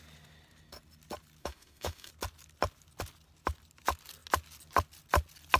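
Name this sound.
wood chopping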